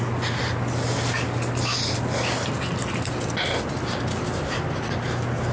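Pug puppy sniffing and breathing faintly, in short snuffling bursts, over a steady low hum, with a single small click a little past halfway.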